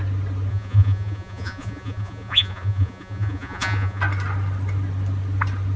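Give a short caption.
Silver Java sparrow singing: a few scattered notes.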